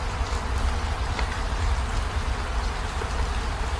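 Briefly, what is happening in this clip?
Heavy rain falling steadily on a minivan's roof and windows, an even hiss of drops over a deep low rumble.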